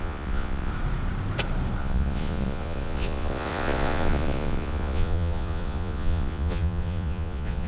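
An engine idling steadily, with a few light clicks and a brief swell of noise about three and a half seconds in.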